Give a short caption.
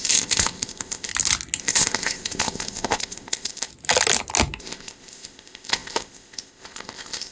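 Hands opening and handling a small paper toy box and a plastic toy syringe: scattered rustling and small clicks.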